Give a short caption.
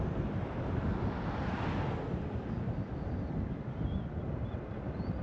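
Wind buffeting the microphone over a steady low rumble of riding, with three louder hissing swells spread through.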